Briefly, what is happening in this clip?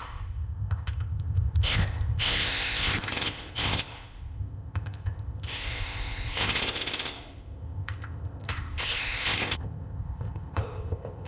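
Cordless power drill run in several short bursts of rapid clicking and whirring, driving the bolts that hold a torque converter onto a small kart engine, with scattered knocks of tools and parts between the bursts.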